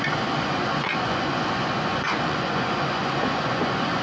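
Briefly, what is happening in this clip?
Steady, even background noise in a workshop, with a handful of sharp light clicks and taps as a clear plastic square and a pencil are handled and set against a wooden block on a board.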